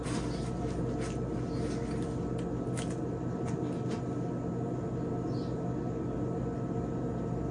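Soft rustling and a few light crinkling ticks from a tortilla wrap as it is handled and pulled apart by hand, over a steady low background hum.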